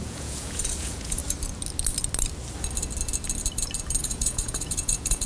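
Glass test tube clinking in a wire test-tube holder as it is agitated to dissolve a salt: two sharp clinks about two seconds in, then a quick rattle of fine clinks for a couple of seconds.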